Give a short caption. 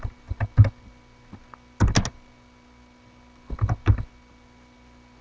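Computer keyboard being typed in short runs of keystrokes with pauses between them, over a faint steady electrical hum.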